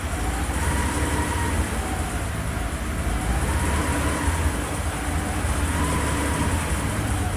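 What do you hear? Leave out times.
Mitsubishi 3000GT's V6 engine idling with a steady low rumble.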